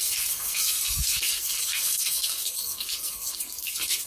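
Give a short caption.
Garden hose spraying water onto a foam filter sponge from a fish tank pump filter, washing the trapped gunk out of it.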